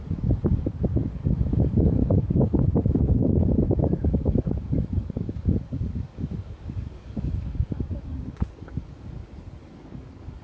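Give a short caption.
Wind buffeting the phone microphone through an open car window as the car drives along.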